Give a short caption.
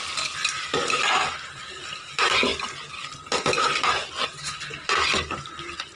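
Metal ladle and spatula stirring and scraping a thick prawn-and-potato masala in a metal pot, the mixture sizzling in oil.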